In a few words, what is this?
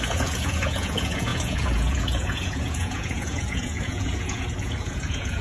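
pond waterfall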